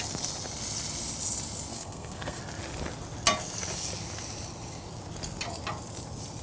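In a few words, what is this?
bacon sizzling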